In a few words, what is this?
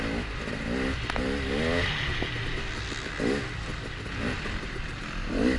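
dirt bike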